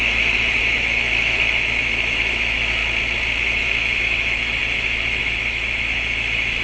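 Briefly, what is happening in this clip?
Flatbed truck's engine idling steadily.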